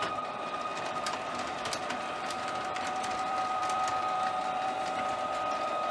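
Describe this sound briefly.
Lionel O27 model trains running on tubular three-rail track: a steady whine from the locomotives' electric motors and gearing, slowly shifting in pitch, over irregular clicking of wheels crossing rail joints and switches.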